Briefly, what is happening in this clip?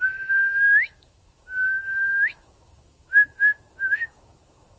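Whistling.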